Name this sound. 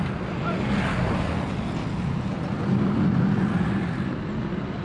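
vehicle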